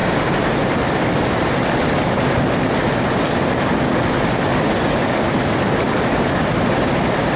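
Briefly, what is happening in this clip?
River rapids rushing over rocks.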